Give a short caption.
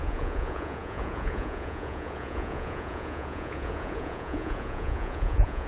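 Shallow stream water running steadily over rocks.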